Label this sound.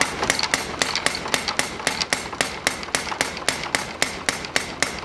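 power hammer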